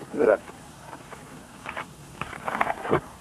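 An elderly man speaking Russian in a few short, halting phrases with pauses between them, over a steady low hum.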